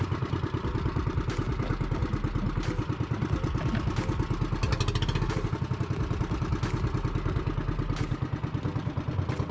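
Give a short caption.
The small engine of a motorized outrigger boat (bangka) running steadily with a fast, even beat.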